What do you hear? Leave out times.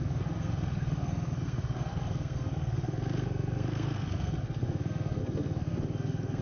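Motorcycle engine running at low speed, heard from the rider's seat, as the bike rolls slowly over a rough dirt and gravel track.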